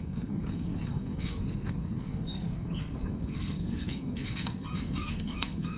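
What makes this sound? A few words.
birds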